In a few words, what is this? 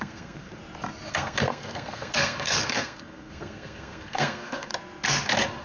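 typewriter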